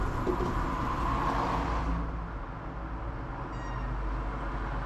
körnerstr., ubahn / subway - elevator ride
Cologne, Germany